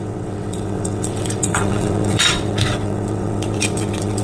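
A few light clinks and knocks from a metal tablespoon and a glass vinegar bottle being handled on a kitchen counter, the loudest a sharp clink about halfway through. A steady low hum runs underneath.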